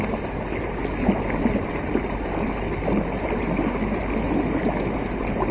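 Water rippling and lapping along the hull of a canoe moving through the water, a steady trickling wash.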